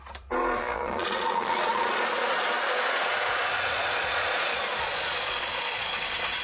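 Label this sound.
miter saw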